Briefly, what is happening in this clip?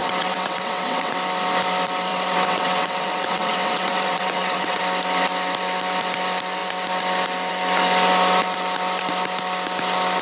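Small hand pick-hammer chipping a hard river-stone slab being shaped into a cobek, a rapid run of sharp taps.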